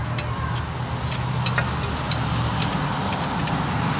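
Scattered light metallic clinks of bolts and a hand tool while a turbo manifold is bolted onto the engine, over a steady low hum.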